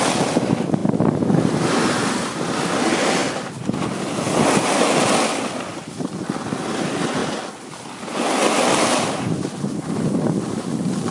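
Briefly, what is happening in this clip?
Wind buffeting the microphone of a downhill skier, with surges of skis scraping and hissing over hard-packed snow through the turns.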